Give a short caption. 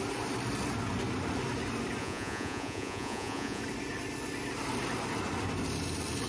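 Fire engine running its pump to supply a hose line, a steady mechanical drone, with the hiss of the hose stream spraying water onto a burning dumpster.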